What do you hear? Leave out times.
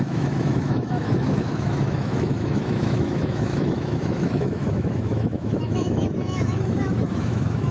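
Suzuki motorcycle engine running steadily while it pulls a passenger sidecar (becak motor) along a road, heard from the sidecar with wind and road noise.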